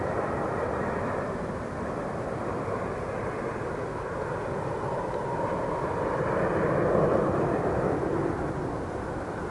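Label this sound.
vehicle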